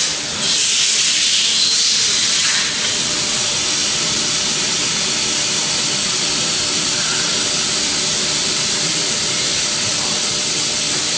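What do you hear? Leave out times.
Hurco VM1 CNC vertical machining centre running.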